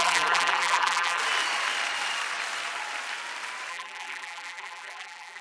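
Concert audience applauding, fading out steadily.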